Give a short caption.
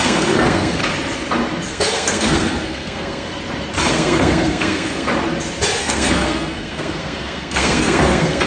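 Non-PVC IV bag making machine running through its cycle.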